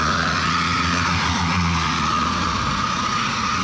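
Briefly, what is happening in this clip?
HMT diesel tractor engine running hard, pulling a heavily loaded sugarcane trailer up a dirt slope.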